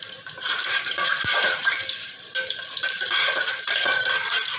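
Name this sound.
frying spices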